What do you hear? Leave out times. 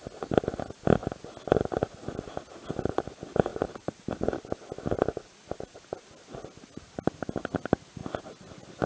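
Muffled, irregular rubbing and knocking of clothing and handling against a body-worn action camera's microphone as it moves through a crowd.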